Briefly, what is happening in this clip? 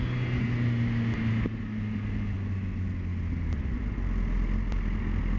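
Motorcycle engine heard from the bike while riding.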